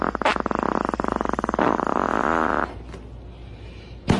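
Air let out through the stretched neck of a rubber balloon, a rapid fart-like buzz that wavers in pitch and dies away about three seconds in. A single short sharp knock near the end.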